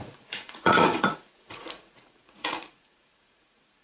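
Wooden popsicle-stick box being handled, knocking and clattering against a wooden desk: a few short clatters, the loudest about a second in.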